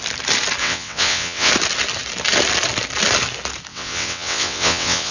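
Clear plastic bag crinkling in irregular rustles as it is handled and opened, holding small packets of diamond-painting drills.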